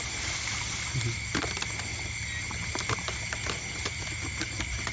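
Light clicks and knocks of a woven bamboo basket-trap being handled and its lid worked, with rustling grass, the sharpest knock about one and a half seconds in. Behind it runs a steady high-pitched trill of night insects.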